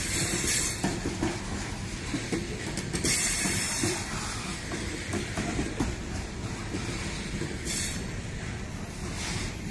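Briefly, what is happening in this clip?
Freight train of covered hopper cars rolling slowly past close by: a steady rumble of steel wheels on rail, with clicks over the rail joints.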